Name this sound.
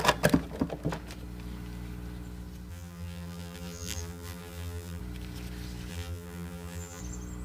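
bread crust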